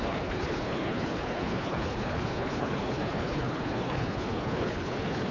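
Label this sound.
ocean waves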